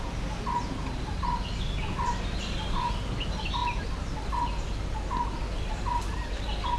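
Countryside ambience: a bird repeating one short call roughly every second, with other small birds chirping higher up, over a steady low background noise.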